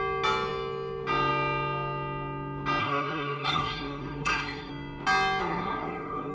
Stairs to the Cathedral (atmo) with bells at the end of the recording.
ORTF recording with Sony D100
sound posted by Katarzyna Trzeciak